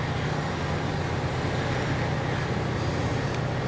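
A bi-level commuter train pulling away from the platform: a steady low drone from its diesel locomotive and the cars running on the rails.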